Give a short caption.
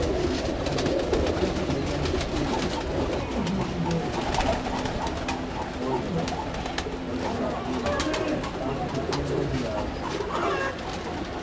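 Domestic pigeons cooing: low, wavering coos that come and go throughout, with scattered sharp clicks.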